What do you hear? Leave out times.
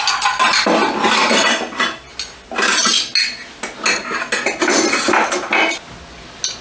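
Metal measuring cups and kitchen utensils clinking and rattling against each other as they are set into a wooden drawer, in several bursts of clatter with short pauses between.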